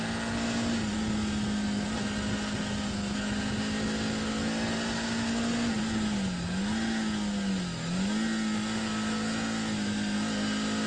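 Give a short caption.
Suzuki GS 500's air-cooled parallel-twin engine under way, heard from on board the motorcycle, its note rising and falling with the throttle and dipping sharply several times before picking up again. A steady hiss of wind and road noise runs under it.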